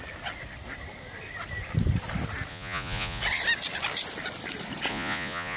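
Gulls and mallard ducks calling in a mixed flock as they are fed, with harsh cries crowding together about three to four seconds in. A low thump about two seconds in.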